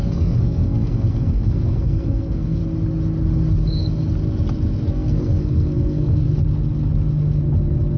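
Car driving at steady speed, heard from inside the cabin: a steady low rumble of engine and tyre noise.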